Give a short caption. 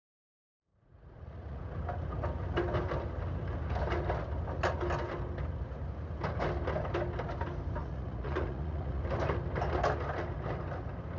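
Hydraulic breakers on two SANY SY335C excavators hammering a pile of asphalt blocks over the steady run of the excavators' diesel engines, with irregular sharp cracks and clatter as chunks break.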